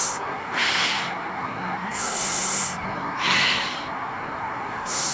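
Breathless, wheezing laughter from a teenage boy: five hissing, snorting breaths about a second or so apart, with no voiced laugh.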